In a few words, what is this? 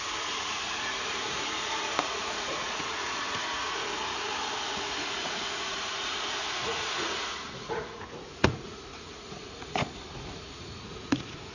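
hiss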